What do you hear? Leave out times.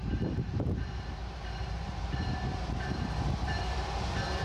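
Two diesel freight locomotives at the head of a grain train running past close by, a loud heavy rumble.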